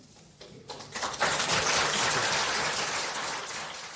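Audience applauding: a few scattered claps about half a second in, swelling within a second to full, steady applause.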